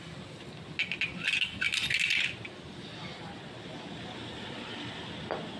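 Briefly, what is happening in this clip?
Small steel pistol parts clinking and clattering against each other as they are handled.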